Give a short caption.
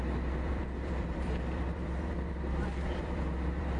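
Scania L113CRL bus heard from inside the passenger cabin while under way. Its rear-mounted Scania DSC1171 11-litre six-cylinder turbo diesel runs with a steady low hum and road noise.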